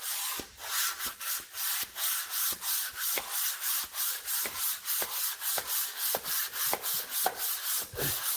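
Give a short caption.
Hand sanding block with sandpaper rubbed in quick back-and-forth strokes over the dried first coat of decorative paint on a window reveal, knocking off the sand grains before the next coat.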